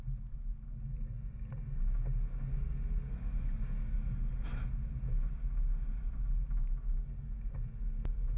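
Dodge Power Wagon pickup's engine running steadily under load while climbing a snow-covered trail, a low rumble that grows louder about one and a half seconds in. A few light knocks and a short rush of noise about four and a half seconds in.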